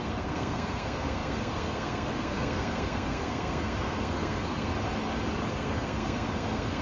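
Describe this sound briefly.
Steady machinery drone and hiss in a steel workshop, unchanging throughout, with no distinct knocks or pauses.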